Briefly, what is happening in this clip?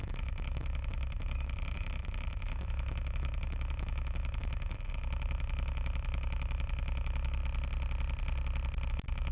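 Snowmobile engine idling close by: a steady low drone with a higher whine above it, starting suddenly at the outset.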